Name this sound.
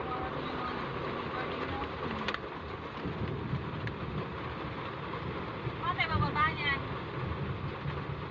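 rain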